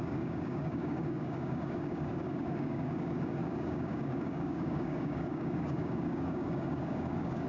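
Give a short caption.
Steady cabin noise of a Boeing 737-800 in flight: a low, even rush of airflow and hum of its CFM56-7B engines.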